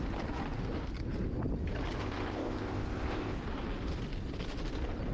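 Wind rushing over the microphone of a rider-worn camera as a downhill mountain bike descends a wet, muddy trail, with steady tyre noise and frequent knocks and rattles of the bike over the bumps.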